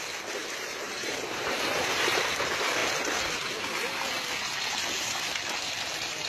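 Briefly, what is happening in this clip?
Water splashing and rushing as a gill net full of small fish is hauled aboard a boat.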